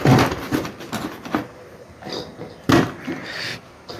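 Grinder discs and grinding stones being handled and set down in a cardboard box: light rustling of cardboard with several small knocks, the sharpest about three seconds in.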